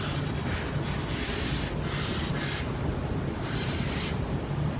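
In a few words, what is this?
marker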